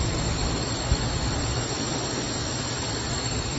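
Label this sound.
insects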